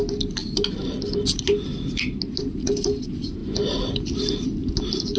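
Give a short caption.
Small hand tap being turned into a tiny hole in a metal part: faint, irregular clicks and scratches as it cuts thread, over a steady low hum.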